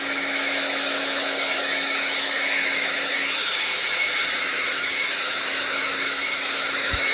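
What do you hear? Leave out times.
Handheld hair dryer running steadily, a constant rush of air over a low motor hum.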